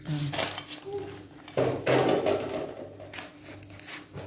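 Ceramic plates and a bowl clinking and clattering as food is served, a string of sharp knocks, the loudest about two seconds in, with short snatches of talk between them.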